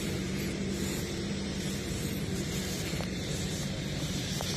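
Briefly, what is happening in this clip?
Motorised grass trimmer running steadily at a constant high speed, a continuous engine hum.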